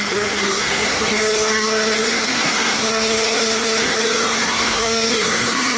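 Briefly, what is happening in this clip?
Radio-controlled model helicopter's small engine and rotor running steadily at hover power, its pitch creeping slowly upward as it spools up and lifts off.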